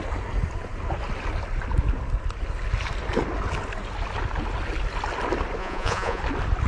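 Sea water lapping with wind rumbling on the microphone. A few light ticks come from the hook and lure being worked free of a small codling's mouth.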